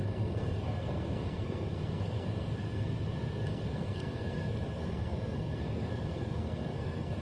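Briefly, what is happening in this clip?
Jet airliner's engines at takeoff power heard from inside the cabin.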